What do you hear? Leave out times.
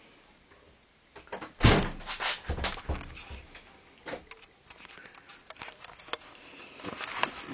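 Clatter of things being handled in a kitchen.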